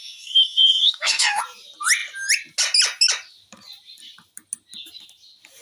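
Indian ringneck parakeet chirping and whistling: a held whistle that rises at its end, a few falling calls, then a quick run of short, sharp chirps, all in the first half or so, followed by faint small sounds.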